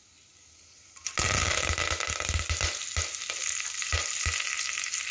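Fresh curry leaves dropped into hot butter melted to ghee in a stainless-steel pressure cooker. After a short near-silent gap they hit the fat about a second in with a sudden loud sizzle, then go on spluttering with sharp crackles and pops.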